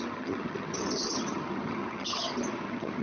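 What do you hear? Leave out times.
A little splash of water added to a glass of scotch, heard as a few short splashing sounds.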